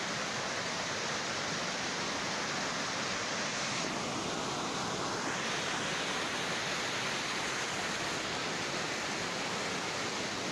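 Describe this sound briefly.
Waterfall: water rushing steadily over a rocky cascade, a constant, unbroken roar of white water close by.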